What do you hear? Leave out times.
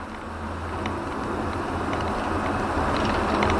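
BMW M10B18 1.8-litre four-cylinder engine of an E30 318i running under load on track, heard from inside the cabin with wind and road noise.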